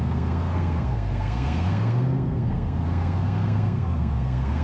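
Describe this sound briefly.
LS3 V8 engine of a swapped Mazda Miata, heard from inside the cabin, idling steadily.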